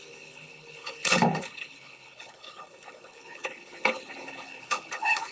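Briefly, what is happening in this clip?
Plastic parts frames from a robot kit being handled: scattered light clicks and clatters of hard plastic.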